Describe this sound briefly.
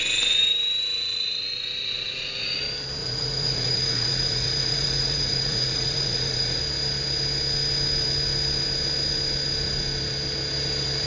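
Electric motors and propellers of a radio-controlled copter, heard close through its onboard camera.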